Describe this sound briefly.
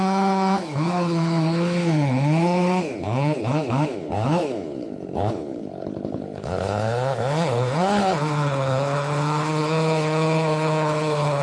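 Stihl two-stroke chainsaw bucking ash logs, running at full throttle with its pitch sagging as the chain loads in the cut.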